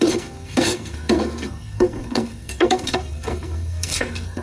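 A metal spatula knocking and scraping against a frying pan and a motorcycle cylinder block and piston sitting in oil, giving a run of about ten sharp, irregular metallic knocks. A low steady hum runs underneath.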